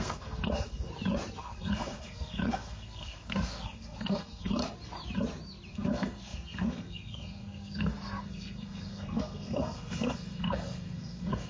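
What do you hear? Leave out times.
Pigs grunting.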